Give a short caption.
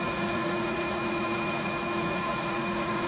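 A Bridgeport milling machine's face mill takes a 5-thousandths resurfacing cut across a cast-iron brake rotor on a rotary table, with a shop vacuum running to pick up the chips.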